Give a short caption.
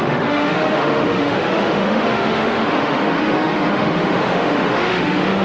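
A pack of dirt-track stock cars racing on the oval, many engines running together, their pitches rising and falling as the cars go through the turns.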